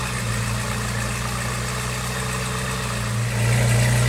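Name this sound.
car engine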